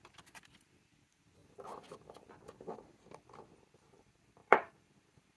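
Small glass ink bottle being uncapped and handled on a desk: light clicks and rustling, then one sharp tap about four and a half seconds in as something is set down.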